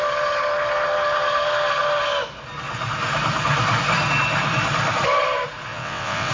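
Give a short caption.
Milwaukee Road 261, a 4-8-4 steam locomotive, sounding its steam whistle in the grade-crossing pattern: two long blasts, a short one.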